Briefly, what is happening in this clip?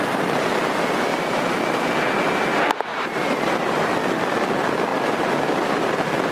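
Steady engine and propeller noise of a single-engine Grumman light aircraft taxiing, heard as an even hiss through the headset intercom.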